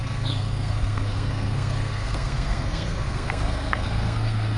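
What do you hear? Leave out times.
Suzuki Vitara 4x4's engine running steadily at low revs as it tows a loaded boat trailer at walking pace.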